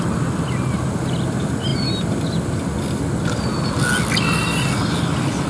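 Small birds chirping now and then over a steady low outdoor rumble, with a brighter, buzzier bird call about three and a half seconds in.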